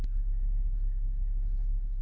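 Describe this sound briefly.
Steady low rumble of a car driving, heard from inside the cabin.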